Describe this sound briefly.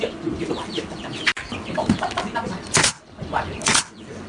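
Nail gun firing brads through a thin wooden strip into a pine frame.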